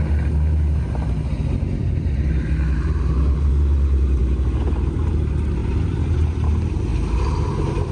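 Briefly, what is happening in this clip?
A loud car engine running close by.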